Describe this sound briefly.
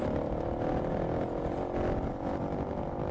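A vehicle's engine and road noise building as it pulls away and gathers speed.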